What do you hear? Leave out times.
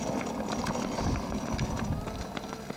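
Running footsteps on asphalt and the rattle of a small pushcar's wheels as two children push it fast around a course, a quick patter of sharp ticks over a rolling rumble. It fades steadily as the kart moves away.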